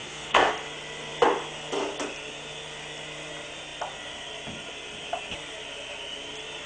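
Small RC toy helicopter's electric motor and rotors whirring with a steady high whine. A run of sharp knocks and clicks cuts through it, the loudest about a half and one and a half seconds in.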